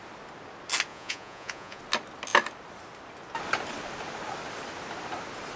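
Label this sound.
handling clinks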